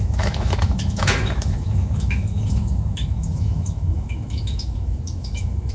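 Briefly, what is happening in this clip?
Rolled tacos frying in hot oil in a Dutch oven: a steady scatter of small sizzling pops and crackles over a low steady rumble.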